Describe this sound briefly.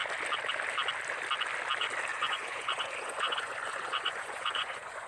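Frog calling in rapid trains of short croaking pulses over a steady hiss.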